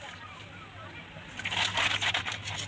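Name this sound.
hacksaw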